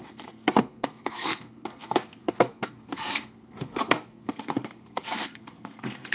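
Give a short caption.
Plastic shrink wrap being torn off trading card boxes and crumpled in the hands: dense, irregular crinkling and tearing crackles, over a steady low hum.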